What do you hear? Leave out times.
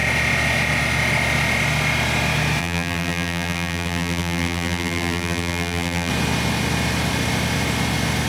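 Air-cooled residential heat pump outdoor unit with a VFD-driven variable-speed compressor running in cooling mode.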